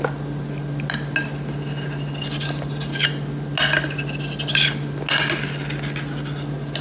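Cutlery clinking and scraping against a bowl of durian while eating: several sharp, separate clinks with softer scrapes between them, the loudest about three and a half and five seconds in.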